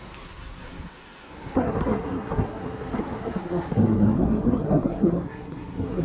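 Thunder: a sudden loud clap about one and a half seconds in that rolls on, swelling and fading in uneven surges for several seconds.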